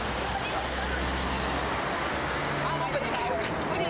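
Steady rushing street traffic noise with a low engine rumble in the first half, and people's voices talking in the background near the end.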